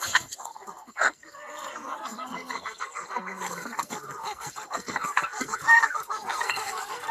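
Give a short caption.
A flock of chickens clucking and calling over one another, a busy, continuous chorus of overlapping calls.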